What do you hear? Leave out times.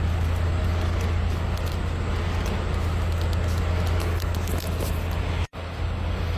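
Steady low hum of an idling diesel truck engine with general yard noise and a few light clicks.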